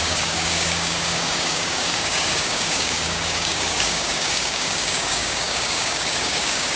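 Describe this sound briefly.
Isuzu NPR truck's diesel engine idling with a steady low hum.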